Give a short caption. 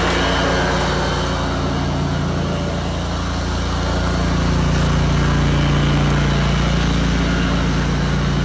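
Cub Cadet 106 garden tractor's Kohler engine running steadily at working speed while it mows grass with the deck engaged. The loudness swells and dips slowly a couple of times.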